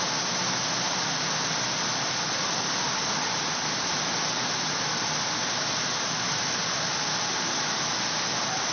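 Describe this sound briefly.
Steady rush of a small artificial waterfall pouring into a pool: an even hiss of falling water that does not change.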